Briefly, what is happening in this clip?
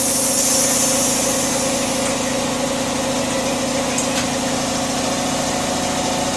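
A machine running with a steady hum.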